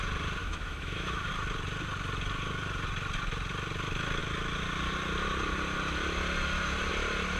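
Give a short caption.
KTM Duke 390's single-cylinder engine running steadily at low speed up a rough dirt track, with a few short jolts over the bumps.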